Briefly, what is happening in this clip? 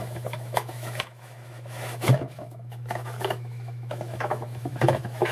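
Hands opening and handling a thin white cardboard box: scattered scrapes, taps and rustles of card over a steady low hum.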